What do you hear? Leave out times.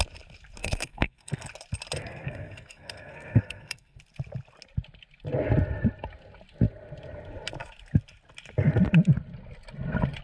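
Water sloshing and gurgling, in uneven swells, with many scattered sharp clicks and knocks.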